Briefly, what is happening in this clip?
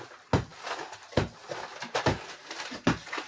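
Horsehair plaster being pried and pulled off wood lath with crowbars and hands. Chunks crack, scrape and clatter down in a steady run of irregular sharp knocks and crumbling.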